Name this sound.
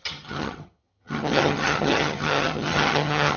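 hand saw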